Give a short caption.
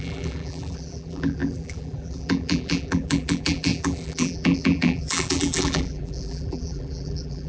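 Metal lathe chuck key being turned in a four-jaw chuck to tighten the jaws on a pen blank.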